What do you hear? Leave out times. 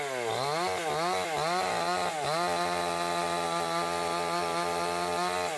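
Large two-stroke chainsaw sawing into the trunk of a rain tree (trembesi) at full throttle, the engine pitch dipping and recovering as the chain bites.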